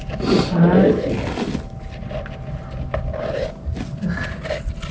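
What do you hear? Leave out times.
Scattered light metallic clicks and rattles as pushrods are handled and pulled from a rust-corroded LS V8 engine block.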